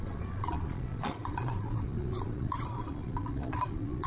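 Dishes and cutlery clinking: a series of light clinks and knocks, several ringing briefly, over a steady low hum.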